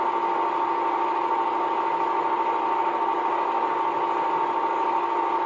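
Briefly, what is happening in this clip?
Home-movie film projector running: a steady mechanical whir from its motor and film mechanism, with a constant hum-like tone, unchanging throughout.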